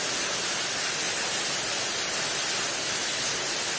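Steady, even hiss of background noise, with no distinct sound events.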